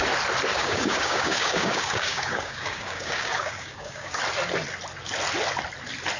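Lake water splashing and sloshing as people swim and wade in the shallows, with many small, quick splashes over a light steady wash.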